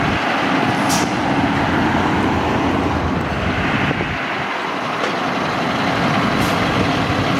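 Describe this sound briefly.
Spartan fire engine's engine running as the truck pulls out.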